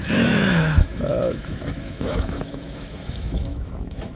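Kitchen faucet running, the stream splashing onto wet umbrella fabric in a stainless steel sink, thinning out near the end.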